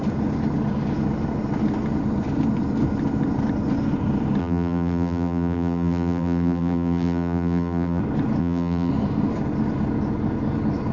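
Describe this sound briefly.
Mercedes-Benz Citaro bus's diesel engine running steadily.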